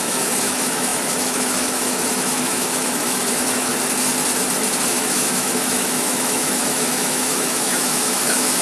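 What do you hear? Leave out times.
EveryCook automated cooker's pressure pot heating up as pressure builds, its pressure-indicator valve rising: a steady hiss with a faint low hum beneath.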